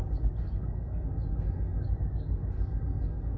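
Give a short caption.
Many short chirps from small birds, coming in quick runs, over a steady low rumble that is the loudest thing throughout.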